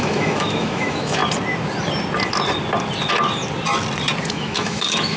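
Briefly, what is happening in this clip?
Small metal clicks and taps from hands working the carburetor and its throttle rod and linkage on a small go-kart engine while the carburetor is being taken off.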